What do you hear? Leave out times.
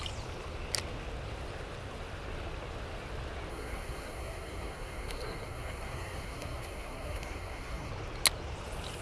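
River water flowing steadily over a shallow riffle.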